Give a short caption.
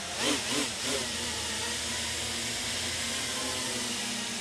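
FPV quadcopter with 3D-printed six-blade OCTOblade propeller hubs (DalProp Fold 2 F7 blades) in flight: a steady motor-and-propeller hum with a wavering pitch from the motors.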